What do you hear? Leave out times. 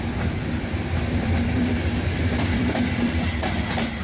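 Intercity passenger coaches rolling past on a departing train: a steady low rumble with wheels clacking over rail joints.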